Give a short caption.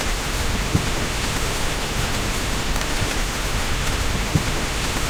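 Steady light rain falling on wet pavement, puddles and garden foliage, with scattered sharp ticks of single drops.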